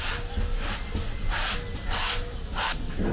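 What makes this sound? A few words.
paint roller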